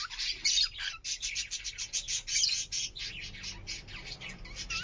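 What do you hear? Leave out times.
Caged cockatiels chirping and squawking.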